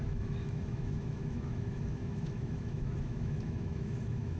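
2008 GMC Sierra 1500's engine idling steadily, heard from the open engine bay as an even low hum.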